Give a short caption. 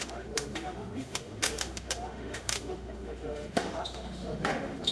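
Tennis ball being struck by rackets and bouncing on a hard court.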